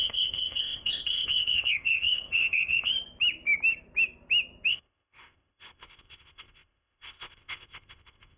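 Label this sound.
parrot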